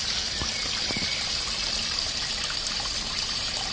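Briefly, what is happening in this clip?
Pond spillway bowl pouring a thin stream of water into the pond below: a steady trickling splash.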